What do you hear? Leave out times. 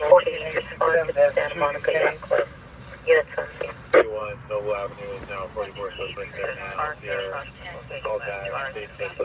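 Indistinct voice traffic over a police scanner radio, continuous and muffled, with a narrow radio sound.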